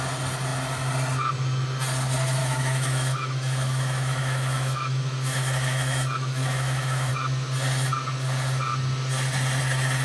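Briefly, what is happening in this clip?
MPCNC router machine engraving polystyrene foam: a steady low motor hum runs under a scraping, hissing cutting noise that comes and goes irregularly as the tool head moves and the bit works the foam.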